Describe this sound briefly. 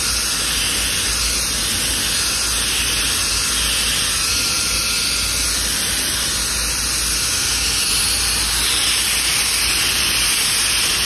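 Pneumatic mini polisher with a foam pad running steadily while buffing fresh car paint, a constant hiss of air through the tool.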